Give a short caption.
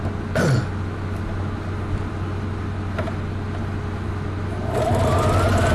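A low steady hum with a few sharp clicks as the fabric is set under the needle.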